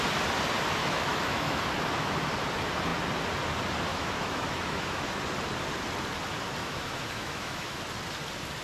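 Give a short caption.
Rushing stream water.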